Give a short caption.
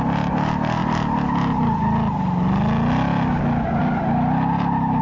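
2024 Ford Mustang Dark Horse's 5.0-litre V8 revving up and down over and over while its rear tyres spin and squeal through a smoky drift.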